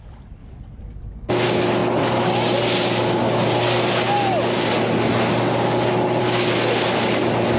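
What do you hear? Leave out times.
Outboard motor driving a bass boat at speed over choppy water, a loud, steady run mixed with wind on the microphone and water rushing past the hull.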